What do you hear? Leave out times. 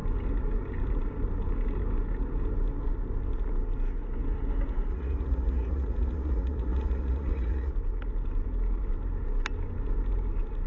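Steady low rumble of wind buffeting and road vibration on an action camera riding on a moving bicycle, with a few sharp clicks.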